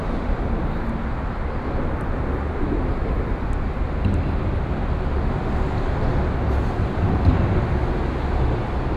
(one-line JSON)
{"title": "大佳河濱公園, Taipei City - walking in the Park", "date": "2014-02-16 16:35:00", "description": "walking in the Park, Traffic Sound, Sound from highway, Holiday, Sunny mild weather, Birds singing, Binaural recordings, Zoom H4n+ Soundman OKM II", "latitude": "25.07", "longitude": "121.53", "timezone": "Asia/Taipei"}